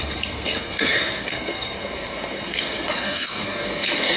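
Scattered small clicks and clinks of someone eating, a few sharp ticks over a quiet background.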